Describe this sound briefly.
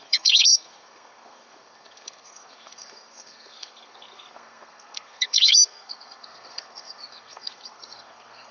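European goldfinch calling: short, high twittering notes in scattered bursts.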